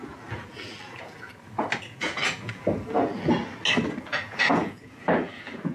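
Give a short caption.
Cutlery and china clinking at a dining table.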